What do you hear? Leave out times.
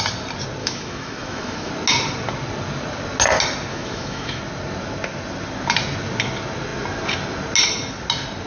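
Scattered light clinks and taps of kitchen utensils against bowls while thick batter is poured and scraped into a small stainless steel bowl.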